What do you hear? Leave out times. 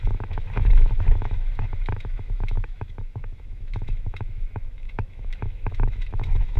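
Downhill mountain bike ridden fast over a dirt singletrack, heard from a helmet-mounted action camera: wind rumbling on the microphone and constant clatter and rattling from the bike over the rough ground.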